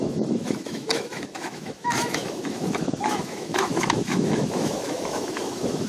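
A small child's feet landing and stepping on a trampoline mat, irregular soft thuds.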